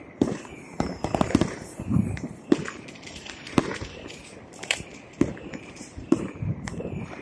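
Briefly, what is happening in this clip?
New Year's fireworks and firecrackers going off across the city: a dense, irregular string of sharp bangs and crackles, some louder and nearer, many distant, with no let-up.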